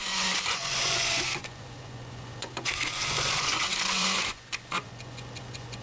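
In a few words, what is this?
CD player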